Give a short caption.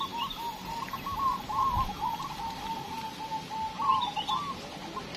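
Many caged zebra doves (perkutut) cooing, their phrases of rapid bubbling notes overlapping almost without a break.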